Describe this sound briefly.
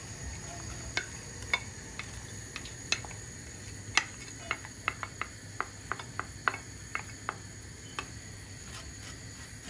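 Sliced onions tipped from a ceramic bowl into a pot of oil, with a spatula scraping and tapping the bowl.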